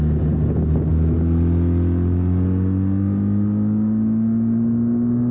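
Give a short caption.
Benelli TRK 502 X motorcycle's parallel-twin engine running while riding, its note slowly rising and falling with the throttle.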